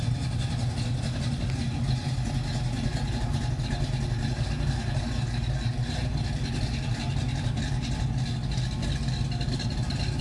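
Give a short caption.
Two 1969 Chevrolet Camaro Z28s idling together, their 302 cubic-inch small-block V8s running at a steady, even idle.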